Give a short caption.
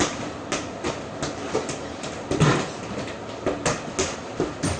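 Irregular thumps and knocks.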